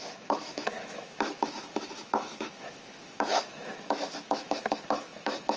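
Stylus tapping and scratching on a tablet's writing surface during handwriting: a string of sharp, irregular clicks, about two or three a second, with faint scratching between them.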